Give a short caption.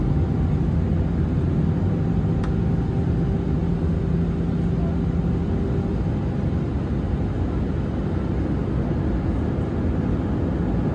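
Steady cabin noise of an Airbus A320-200 in flight: engine hum and airflow rush, heard inside the cabin over the wing.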